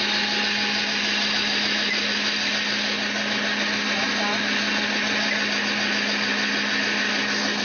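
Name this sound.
blender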